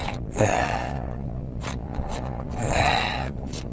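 A man's audible breaths close to the microphone: one about half a second in and a longer one about three seconds in.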